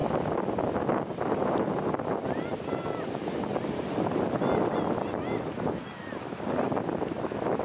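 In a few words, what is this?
ocean waves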